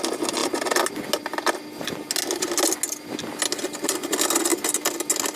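Light metallic clicks and rattles of a screwdriver and small screws being worked out of a Commodore 64C's sheet-metal shield, scattered irregularly, with a louder clack about three seconds in.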